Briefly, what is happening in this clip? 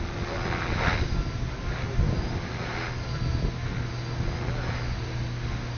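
MSH Mini Protos electric RC helicopter flying at a distance: a faint rotor and motor whine that wavers up and down in pitch as it manoeuvres, over a steady low rumble of wind on the microphone.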